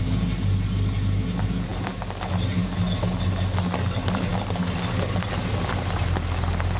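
A Chevrolet square-body pickup's engine running at low speed as the truck rolls slowly forward, with tyres crunching over gravel.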